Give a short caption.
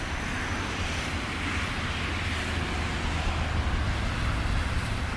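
Wind buffeting the microphone with a low, unsteady rumble, over a constant outdoor hiss.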